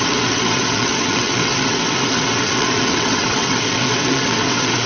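Beckett oil burner converted to burn waste oil, running steadily in a downdraft furnace: an even rushing noise with a low, constant hum. The burner runs alone, with the furnace's circulation blower still off.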